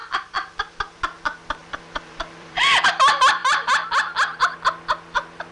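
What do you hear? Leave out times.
Hearty laughter in five long fits, each opening loud and breaking into rapid ha-ha pulses that trail off. A faint steady hum runs underneath.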